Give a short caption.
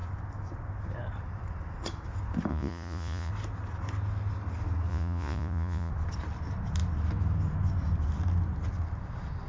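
Hands working plastic electrical connectors and wiring on a motorcycle.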